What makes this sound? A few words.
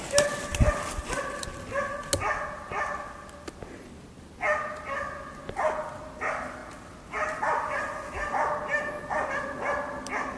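dog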